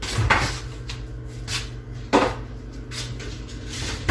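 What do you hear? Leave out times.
Kitchen handling noises.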